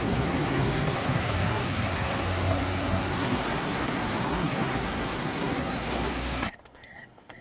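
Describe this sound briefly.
Rain on the car and tyres hissing on a wet road, heard from inside a moving car as a steady, loud rush.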